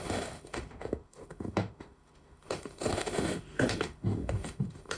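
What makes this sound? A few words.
cardboard box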